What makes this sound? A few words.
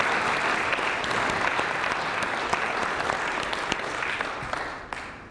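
applause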